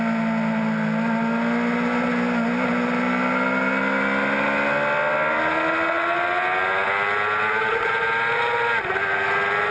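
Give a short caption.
2006 Yamaha R6's 600 cc inline-four engine running hard on track, its pitch climbing and falling as the bike accelerates and slows, broken sharply several times by gear changes, over a steady rush of wind.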